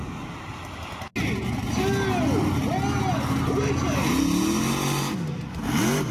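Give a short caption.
Monster truck engines run hard under a steady drone.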